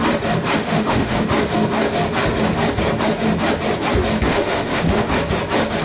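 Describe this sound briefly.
D-Xplore Teflon-coated hand saw cutting across a wooden beam in a steady, even rhythm of back-and-forth strokes, the teeth rubbing through the wood on each stroke.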